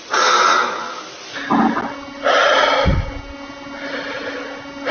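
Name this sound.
breathing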